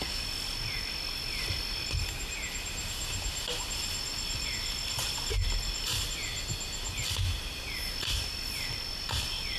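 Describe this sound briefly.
Night insect chorus with steady high-pitched trills, over which come a series of irregular sharp knocks from work on the ground.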